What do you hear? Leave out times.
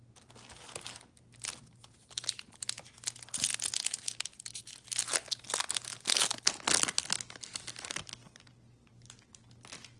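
Crinkly foil wrapper of a baseball card pack being torn open and crumpled.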